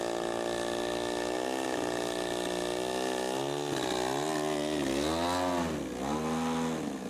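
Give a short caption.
Radio-controlled Yak aerobatic model airplane's engine and propeller running in flight. The pitch swoops up and down again and again as the plane throttles, manoeuvres and passes overhead.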